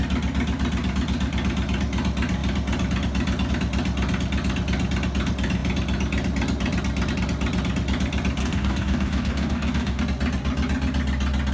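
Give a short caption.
Harley-Davidson Road King's fuel-injected Twin Cam 88 V-twin idling steadily with an even, low beat. The engine has freshly replaced cam chain tensioners and lifters.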